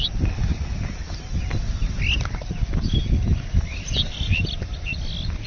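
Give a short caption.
Yoked bullocks drawing a wooden plough through dry, cloddy soil: dull hoof falls and the plough scraping through the earth over a low rumble.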